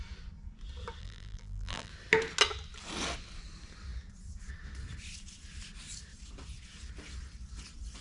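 Thin steel shim strips being handled and rubbed by hand as they are oiled, a quiet, irregular rubbing and sliding. A few sharp clicks and a short scrape come between about one and a half and three seconds in.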